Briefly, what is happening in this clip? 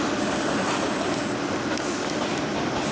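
JR Shikoku 121 series electric train running out along the track, its rumble fading steadily as it draws away.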